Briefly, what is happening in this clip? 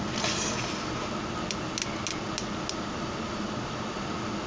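Hardwicke's spiny-tailed lizard (Uromastyx hardwickii) crunching red lentils: a few scattered crisp crunches.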